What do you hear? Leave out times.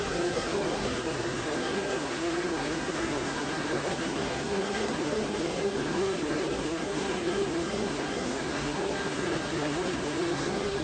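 Steady machinery hum of a running plastic strapping extrusion line: motors and winders drone as an even noise with several held tones, low ones and one higher whine.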